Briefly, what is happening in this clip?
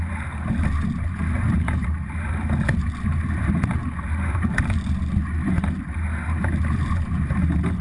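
Water rushing along the hull of a double scull being rowed, with steady low wind buffeting on a microphone fixed to the boat.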